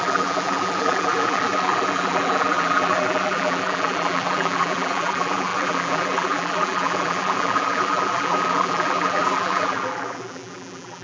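TOS Trenčín SN40 gap-bed lathe running with a steady machine whine. About nine and a half seconds in it is switched off and winds down within a second, leaving a faint steady hum.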